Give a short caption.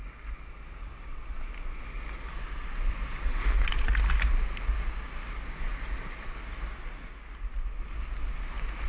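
Whitewater rushing and churning around a kayak running high-water river rapids.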